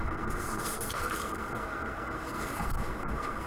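Handmade paper booklets being handled: soft paper rustling with two sharp taps, about a second in and again near the end.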